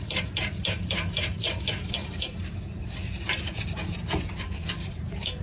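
Hand tools clicking and scraping on metal as the strut bolts are worked: sharp clicks several a second for about two and a half seconds, then a few scattered ones.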